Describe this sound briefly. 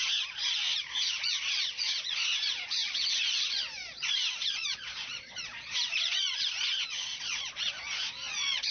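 A large flock of Indian ringneck parakeets screeching together in a dense, unbroken din of shrill calls.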